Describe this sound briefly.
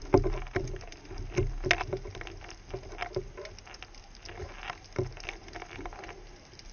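Underwater handling noise picked up through a camera's waterproof housing.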